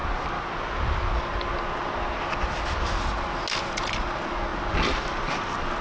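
A low, steady outdoor rumble with three sharp clicks: one at the start, the loudest about three and a half seconds in, and one about five seconds in.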